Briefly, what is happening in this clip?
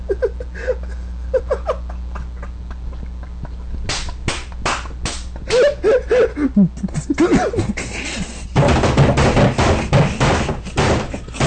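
A man laughing close to a low-quality webcam microphone.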